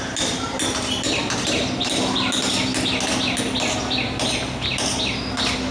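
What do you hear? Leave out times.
Flameback woodpecker pecking at a coconut palm trunk.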